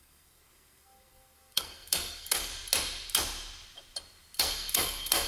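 Hammer taps driving a heated carrier bearing down onto a Salisbury differential carrier: sharp metallic strikes with a brief ring. They start about one and a half seconds in, a run of about five, a short pause, then four more at two or three a second.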